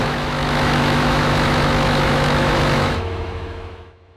M61A2 cannon firing 181 rounds on an F-35 fighter plane. This is the real sound of a modern fighter cannon, not the wimpy nonsense machinegun sounds that are often misplaced in movies and games.
airforce, cannon, F-16, F-35, fighter, gatling, gun, M61, M61A2, military, minigun